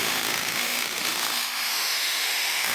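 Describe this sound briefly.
Angle grinder driving a reciprocating chisel attachment: an off-centre cylinder on the spindle strikes the holder, hammering a gouge into wood.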